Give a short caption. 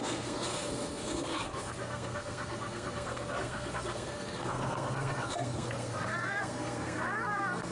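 Boxer bitch panting hard during whelping.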